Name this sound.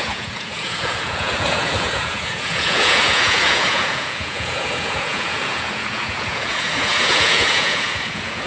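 ocean waves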